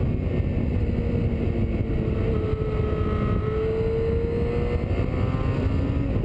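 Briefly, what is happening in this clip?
Motorcycle engine running under way, heard from the bike itself with steady wind noise over the microphone.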